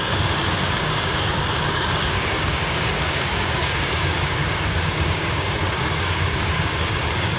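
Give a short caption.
Mount Washington Cog Railway steam locomotive climbing the grade as it pushes its coach, a steady rush of exhaust and hissing steam that fades slightly as it moves away.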